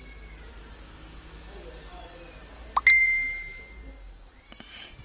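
A single bright ding about halfway through: a sudden clear ringing tone that fades away over about a second. A low steady hum runs under it.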